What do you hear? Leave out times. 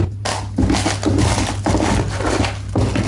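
Rustling and light clicking of costume jewelry (necklaces, chains, rings) being moved about by hand in a drawer organizer tray, with a few sharper knocks.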